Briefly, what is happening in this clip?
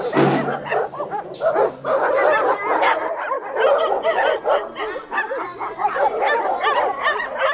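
Dogs barking on and on, many calls overlapping.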